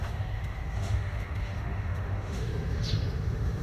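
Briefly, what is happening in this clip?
Birds chirping outdoors.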